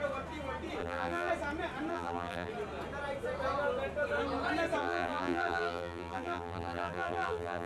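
Several people talking over one another in indistinct chatter, with a steady low hum underneath.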